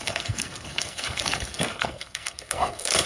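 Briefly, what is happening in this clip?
Dry sticks and twigs being handled and sorted from a pile of firewood, with crinkling of dry leaves and scattered clicks of wood on wood.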